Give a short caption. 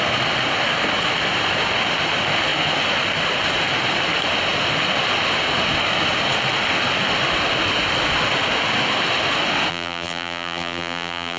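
Shallow creek running over rocks and small rapids.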